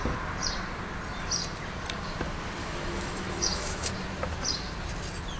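Short, high, downward chirps repeating irregularly about once a second, typical of a small bird, over a steady low rumble.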